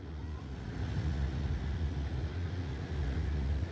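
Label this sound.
monster truck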